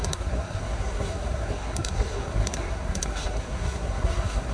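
Short sharp clicks, mostly in quick pairs, four or five times, over a steady low hum.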